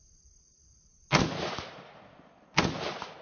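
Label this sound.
gunshot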